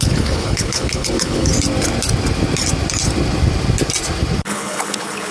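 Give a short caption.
A metal spoon clicks and scrapes on a ceramic plate as chopped onions are pushed into hot oil in a pan, over a steady low rumble.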